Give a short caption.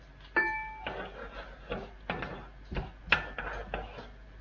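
Kitchen utensil knocking and clinking against a cooking pot as spaghetti is stirred in boiling water.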